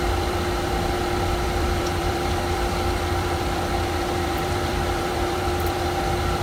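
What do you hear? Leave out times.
Steady mechanical hum.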